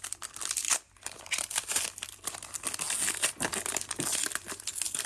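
Foil wrapper of a Prizm baseball card pack being crinkled and torn open by hand: a dense crackling, with a brief pause about half a second in.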